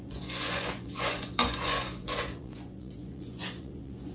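Skittles candies, still hard, rattling and scraping against the inside of a cooking pot as they are stirred with a silicone spatula: a quick run of strokes in the first couple of seconds, then one more near the end.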